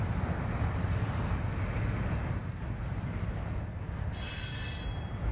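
Freight train of autorack cars rolling by with a steady low rumble. About four seconds in, a steel wheel squeals high-pitched for about a second.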